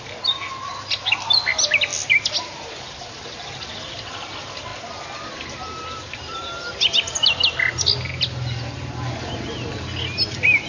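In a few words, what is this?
bird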